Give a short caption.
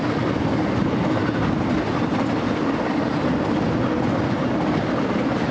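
Double-stack intermodal freight train's container-laden well cars and trailers rolling past, a loud steady steel-wheel-on-rail noise.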